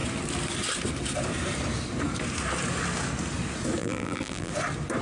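Three sharp clicks and knocks from hand work at the fuel pump's wiring connector and hoses under a car, over a steady low hum.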